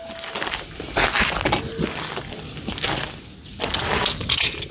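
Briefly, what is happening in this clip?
Tisas 1911A1 .45 ACP pistol firing at steel targets, about ten shots in all.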